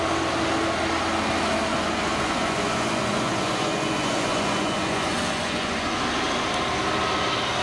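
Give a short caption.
British Rail Class 66 diesel-electric locomotive, its EMD two-stroke V12 engine working under power as it passes.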